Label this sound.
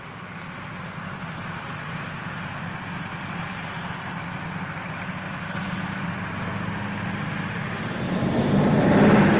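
truck engine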